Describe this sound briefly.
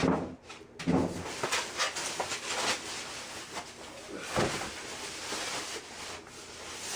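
Styrofoam packing and a plastic bag being handled as a studio monitor is unboxed: rustling, squeaks and small clicks.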